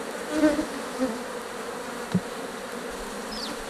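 Steady buzzing hum of an African honeybee colony (Apis mellifera scutellata) from an open Langstroth hive as its frames are lifted out for inspection, with one soft knock a little past halfway.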